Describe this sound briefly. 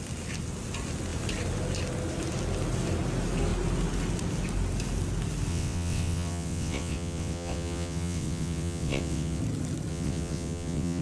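Fried rice being stir-fried in a large steel wok: a metal spatula scraping and clanking against the pan in irregular sharp strikes, over the steady sizzle of frying and a low rumble.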